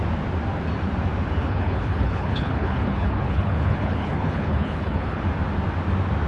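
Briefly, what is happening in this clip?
Steady low rumble of distant road traffic: urban background noise with no distinct events.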